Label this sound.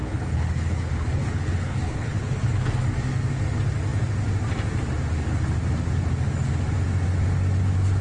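traffic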